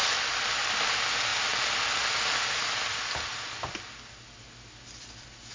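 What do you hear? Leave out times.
Food frying in oil in a frying pan, sizzling as it is stirred.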